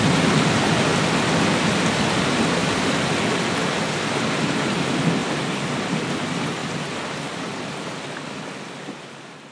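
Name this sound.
thunderstorm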